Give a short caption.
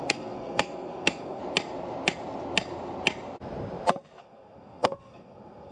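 Hammer blows on a galvanized steel pipe driving a metal no-dig fence post anchor into the ground.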